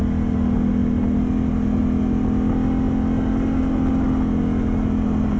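Off-road vehicle engine running at a steady, even pace while being ridden along a trail.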